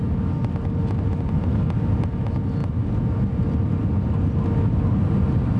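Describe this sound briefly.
Airbus A319 cabin noise on final approach, heard from a window seat over the wing: a steady roar of the engines and of air rushing past the extended flaps.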